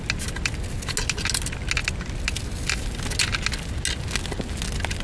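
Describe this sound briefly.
Twisted paper strands being handled on a wooden tabletop: irregular crinkling rustles and light taps.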